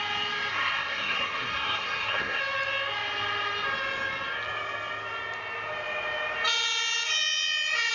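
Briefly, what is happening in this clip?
German two-tone emergency sirens (Martinshorn) from a fire engine and an ambulance on an emergency run, several horns sounding their alternating high–low notes at once, out of step and at different pitches.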